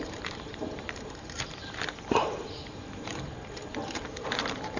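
Knife cutting through the stem of a green horn plantain to part it from the bunch: faint, scattered crackles and snicks of the blade in the fibrous stalk.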